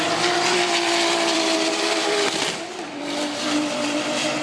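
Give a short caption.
Two cars in a roll race accelerating at full throttle down the front straight. They grow louder as they approach and pass, their engine note climbing in pitch.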